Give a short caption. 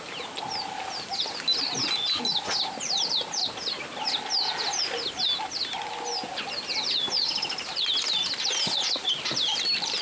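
Many small birds chirping continuously, a dense chatter of quick downward-sliding chirps, with a lower call repeating underneath and a few sharp clicks.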